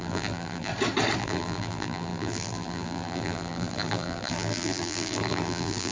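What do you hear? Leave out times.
Komatsu PC70 hydraulic excavator's diesel engine running under load as the bucket digs into crumbly soil, with frequent sharp cracks and scrapes of the bucket tearing through earth and roots.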